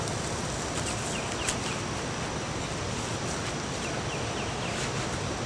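Steady outdoor wind noise on the microphone, with faint high chirps now and then.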